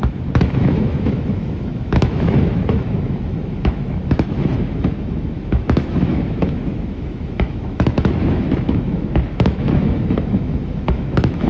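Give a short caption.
A fireworks display.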